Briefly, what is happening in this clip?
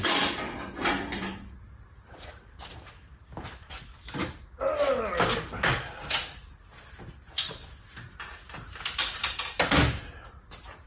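Steel welding table with a sheet-steel top being handled and flipped over.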